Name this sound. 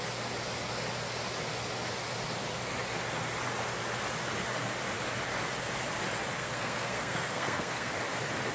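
noise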